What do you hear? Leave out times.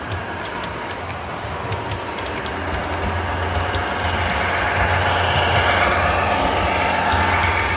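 Model railway train, a streamlined multiple unit, running along the track close past.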